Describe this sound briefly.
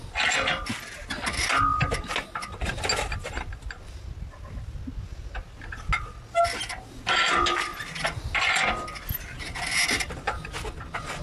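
Sheet-metal strip being bent by hand in a steel bench vise: irregular bouts of metallic clanking, rattling and scraping as the strip is worked over and the vise handle is turned, with brief ringing from the metal, separated by short quiet pauses.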